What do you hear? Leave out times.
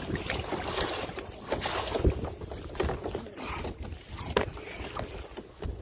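Water splashing and lapping around a kayak, with wind buffeting the microphone in uneven gusts.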